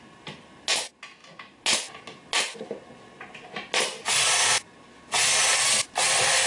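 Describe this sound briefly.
Cordless drill/driver running screws through the side panel of a prefinished maple plywood cabinet box.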